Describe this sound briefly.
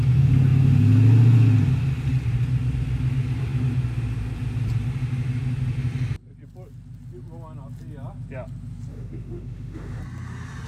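Nissan Patrol Y62 engine revving hard as the 4x4 drives through a muddy bog hole.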